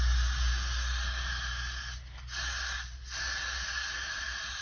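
Aerosol can of Got2B Glued Freezing Spray hissing in long sprays onto hair, stopping briefly twice, about two and three seconds in. A low rumble runs underneath and fades.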